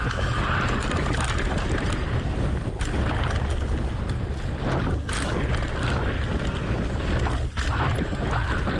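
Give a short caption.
Wind noise on the microphone of a mountain bike's camera with tyre rumble on a dirt trail, plus frequent short rattles and knocks from the bike over bumps.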